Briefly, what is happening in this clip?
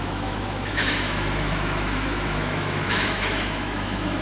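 DM1415 mini-oil single-needle lockstitch industrial sewing machine running with a steady hum.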